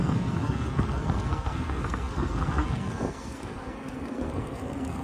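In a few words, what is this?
wind noise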